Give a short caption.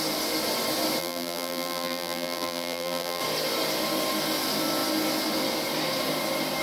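Single-disc rotary floor machine sanding an old wooden parquet floor, its motor and abrasive pad running steadily against the wood with an even, unbroken noise.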